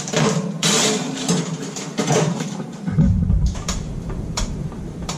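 Metal baking tray being slid into an oven, with clicks, knocks and a loud scrape about half a second in, and the oven door being handled.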